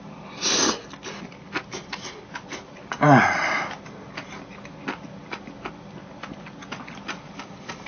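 Eating sounds: a short slurp as a chopstick-load of enoki mushrooms is sucked in about a second in, then chewing with many small wet mouth clicks. A little after three seconds comes a short throaty, breathy burst from the mouth.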